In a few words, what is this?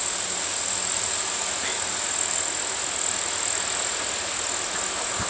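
train horn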